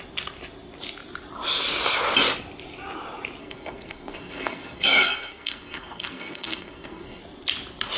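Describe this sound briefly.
Metal fork clinking and scraping on a ceramic plate as chow mein noodles are twirled up, with chewing in between.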